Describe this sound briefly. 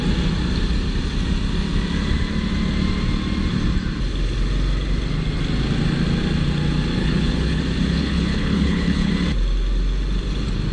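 Go-kart engine heard from a camera on the kart.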